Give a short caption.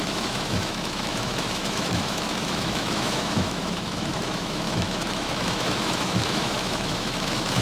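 Heavy rain hitting a car's windshield and roof, heard from inside: a steady hiss with a scatter of small low knocks from drops striking the body.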